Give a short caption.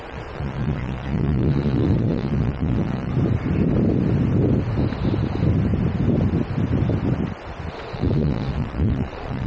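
Wind gusting over the camera microphone outdoors, a low rumbling buffet that comes and goes.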